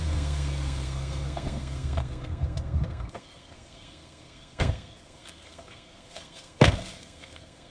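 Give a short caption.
Four-wheel-drive pickup driving over a rough forest track, heard from inside the cab.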